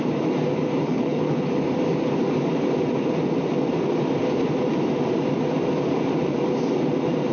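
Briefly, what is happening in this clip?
Steady cabin noise inside an Airbus A321-231 on approach descent: the even, deep rumble of the engines and the airflow over the fuselage, unchanging in level.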